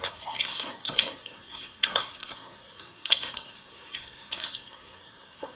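Water splashing in a plastic tub as a baby moves about in it: a string of separate small splashes and drips, about one a second, growing fainter toward the end.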